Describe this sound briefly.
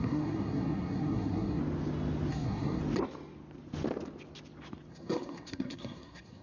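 Tennis racket strings hitting the ball in a baseline rally.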